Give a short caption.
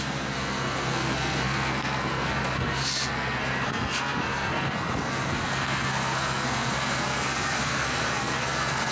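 A 2000 Ford F-350 Super Duty's 6.8-litre V10 gas engine idling steadily, with a few faint clicks.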